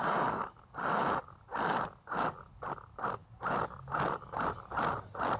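Traxxas X-Maxx RC truck, converted to two-wheel drive, given about a dozen short bursts of throttle that come quicker after the first few, its drivetrain giving out a burst of gear noise each time: the fault that is still there after the repair.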